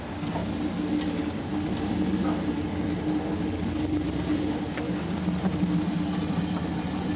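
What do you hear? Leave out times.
Off-road vehicle's engine running at low revs under load while rock crawling, heard from inside the cab; the note swells and eases several times as it works over the rocks, with a few sharp knocks.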